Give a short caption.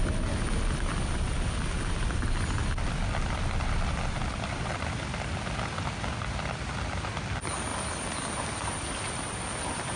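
Monsoon rain falling steadily on grass, puddles and leaves.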